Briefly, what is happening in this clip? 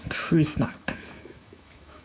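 Glass dip pen writing on lined notebook paper: the faint, light scratching of the glass nib as letters are formed.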